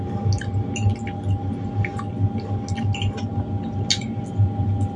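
A person chewing fried potatoes with sour cream, faint wet clicks and smacks of the mouth. About four seconds in the fork scoops from the bowl, the sharpest click. A faint steady hum runs underneath.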